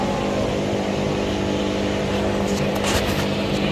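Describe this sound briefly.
Front-loading washing machine running empty with a steady hum while its spin-speed button is pressed.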